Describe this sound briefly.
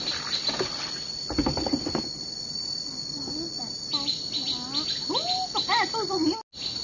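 Steady high-pitched chorus of chirping insects.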